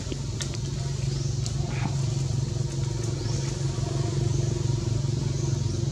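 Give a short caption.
A motor vehicle's engine running steadily, growing gradually louder.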